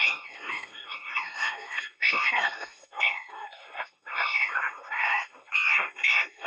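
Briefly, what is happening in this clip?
A litter of Norwegian Buhund puppies squealing and whining over one another in a high-pitched, nearly continuous chorus, with a couple of short lulls.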